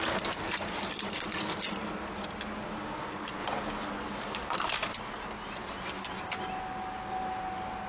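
Car keys jangling and clicking as the key goes into the ignition of a 2006 Chevrolet Colorado and is turned to the on position, with the engine not started. About six and a half seconds in, a steady high tone starts and holds.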